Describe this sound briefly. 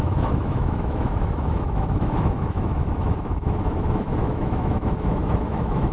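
Royal Enfield Classic 500 single-cylinder motorcycle engine running steadily on the move, with a dense, even rush of noise over it.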